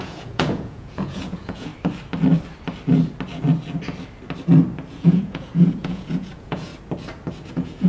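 Chalk on a wooden blackboard as words are written: an uneven run of short taps and scrapes, about two strokes a second.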